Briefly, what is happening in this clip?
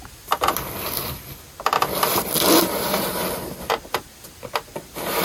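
Cardboard-and-plastic Funko POP toy box being handled and turned on a tabletop.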